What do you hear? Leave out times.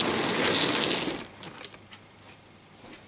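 HO-scale model train running past close by: the locomotive motors running and the wagon wheels rolling on the track, with many fine clicks, growing louder to a peak.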